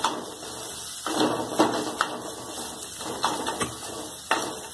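Wooden spatula scraping and knocking against a non-stick kadhai as a grated potato and spice mixture is stirred while it fries, in uneven strokes.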